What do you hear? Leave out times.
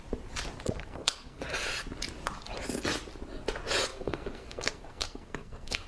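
Close-miked eating of soft cream sponge cake with mango pieces: wet chewing and smacking mouth sounds, with many short irregular clicks.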